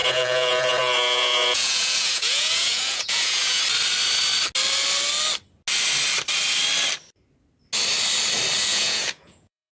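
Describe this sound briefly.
Small power tools working grey PVC in a run of short, abruptly cut clips: a small motor spinning a sanding disc with a steady whine as a PVC part is ground against it, and a drill boring the part with a step bit in short bursts.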